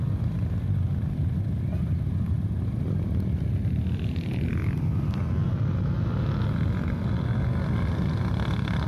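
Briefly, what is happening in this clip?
Trail motorcycle engine running under way, with a heavy steady low rumble.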